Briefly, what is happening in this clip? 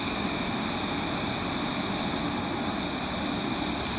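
Jet engines of a Bombardier CRJ regional jet running with a steady high whine during pushback.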